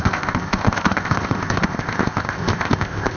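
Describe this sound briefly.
Heavy tropical downpour pelting the sea and a small boat's deck: a dense, steady hiss of countless drops.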